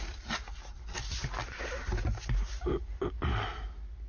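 Thick cardboard pages and lift-flaps of a children's board book being handled, with scattered soft taps and rubs, and a page being turned.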